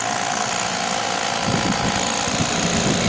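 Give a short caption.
Corded electric fillet knife running steadily, its reciprocating blades sawing through a walleye as it is filleted.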